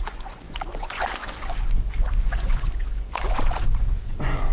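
Hooked barramundi thrashing and splashing at the water's surface right beside the boat, a run of irregular splashes of varying strength.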